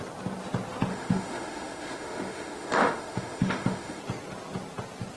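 Hands pressing and patting layered paratha dough on a silicone pastry mat: soft scattered taps, with one sharp click about three seconds in.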